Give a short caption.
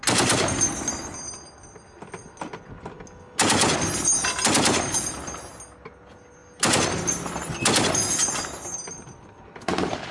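Tank-mounted machine gun firing in bursts.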